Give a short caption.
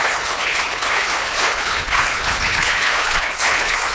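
Congregation applauding: many hands clapping at once in a dense, even clatter.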